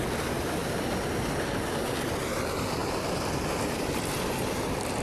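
Water pouring out of a spillway culvert pipe and churning into the pool below: a steady, even rush.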